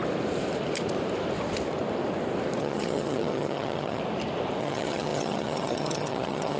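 Steady rush of a river running high and fast, an even wash of water, with a few faint clicks over it.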